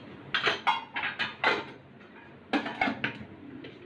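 Metal clinks and clatter from a steel masala spice box, its small cups and lid knocking together as it is handled and closed. A quick run of clinks comes first, then a pause and a shorter second run.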